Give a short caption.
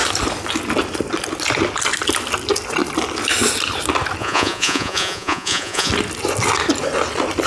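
Crispy fried chicken drumsticks being bitten and chewed: a steady run of close crunches and chewing clicks.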